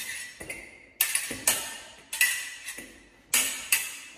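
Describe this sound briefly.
Two fencing foils clashing blade on blade.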